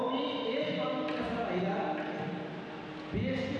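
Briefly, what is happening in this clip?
A man's voice over a microphone and PA, speaking in a drawn-out, half-sung delivery with long held notes.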